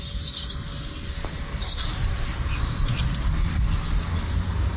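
Small birds chirping in short bursts, over a steady low rumble with a few faint clicks and a knock a little before four seconds in.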